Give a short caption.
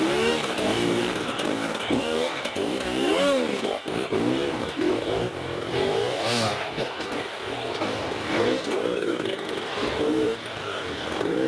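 Hard enduro dirt bike engine revving up and down repeatedly.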